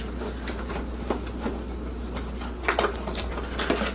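Light, scattered clicks and rustles of a cardboard toy box being handled as a ball is taken out of it, with a few sharper ticks about three seconds in.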